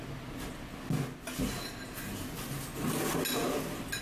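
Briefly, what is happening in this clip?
Metal spoon clinking and scraping against a plate during a meal: a scatter of short sharp taps.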